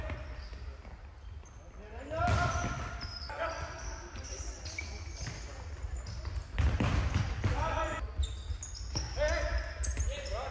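A futsal ball kicked and bouncing on a hard sports-hall floor: a few sharp thuds, with players' short shouts and calls in between.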